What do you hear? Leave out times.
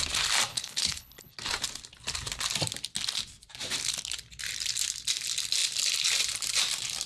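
Foil wrappers of baseball card packs crinkling and tearing as they are handled and opened, a dense, irregular crackle with a few soft knocks against the table.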